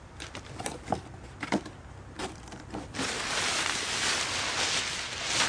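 Nylon fabric of a deflated airblown inflatable being handled: a few sharp crinkles and clicks in the first half, the loudest about one and a half seconds in, then a steady rustle from about three seconds in as the fabric is pulled open and spread out.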